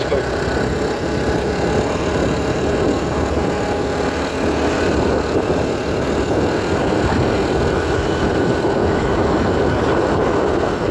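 Motorcycle engine running at a steady cruise, mixed with wind and road noise on the microphone.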